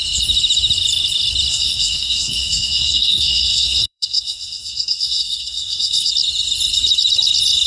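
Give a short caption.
Night chorus of crickets and other insects, a steady high pulsing trill.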